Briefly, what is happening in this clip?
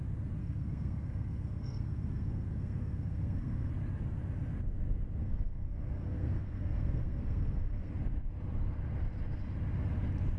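Union Pacific freight train of empty covered grain hoppers passing close.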